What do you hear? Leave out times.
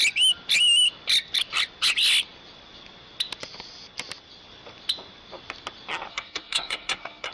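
Javan myna singing.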